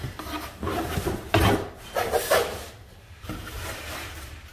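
A rigid cardboard gift box scraping and rubbing against the sides of a corrugated cardboard shipping carton as it is lifted out. The loudest scrapes come between about a second and a half and two and a half seconds in, and the handling is quieter after that.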